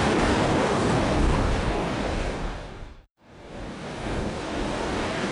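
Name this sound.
noise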